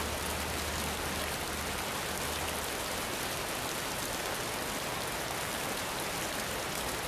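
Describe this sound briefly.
Steady rain falling on a surface, an even hiss dotted with scattered small drop ticks, with a faint low rumble that comes and goes underneath.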